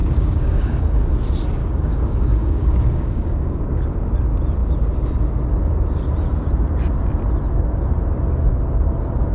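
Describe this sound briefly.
Steady low outdoor rumble, with faint distant voices and a few light clicks.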